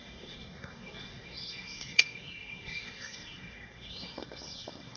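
Small birds chirping in the background, a string of short arched chirps repeated every second or so. There is one sharp click about two seconds in and a few soft taps near the end.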